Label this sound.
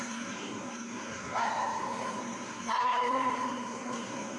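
dog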